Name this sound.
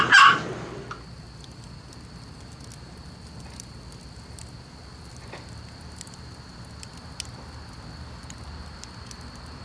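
box call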